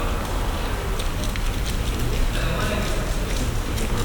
Berlin: Vermessungspunkt Friedel- / Pflügerstraße - Klangvermessung Kreuzkölln ::: 15.06.2012 ::: 02:42
Berlin, Germany, 15 June 2012